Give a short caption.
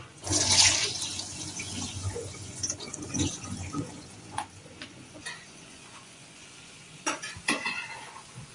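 Water running from a kitchen tap into a stainless steel bowl at the sink in short spells, with sharp clinks of metal bowls and a metal spoon against metal.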